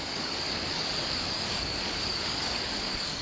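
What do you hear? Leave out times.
Waterfall at close range.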